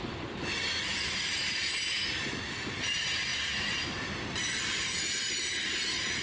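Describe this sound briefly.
A mixed freight train's cars rolling past at close range.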